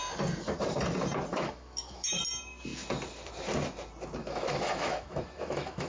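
Plastic back cover of a 32-inch Samsung LCD TV being handled and worked loose at its edges: a run of clicks, knocks and rubs of plastic. A short metallic clink rings out a little over one and a half seconds in as a screwdriver is set down on the table.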